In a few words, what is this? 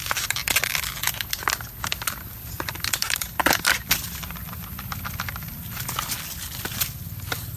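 plastic bottle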